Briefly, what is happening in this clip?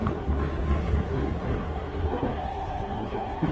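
A JR 701 series electric train's MT65 traction motors whining inside the passenger car, the pitch climbing steadily as the train accelerates.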